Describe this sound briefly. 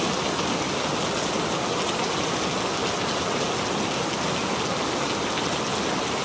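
Steady rain falling: an even hiss with scattered drop ticks, holding at one level.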